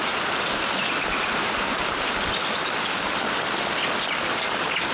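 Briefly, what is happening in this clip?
Outdoor ambience.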